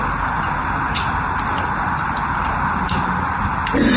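Thin blade scoring lines into a bar of soap: a handful of crisp little ticks at irregular intervals over a steady faint hiss.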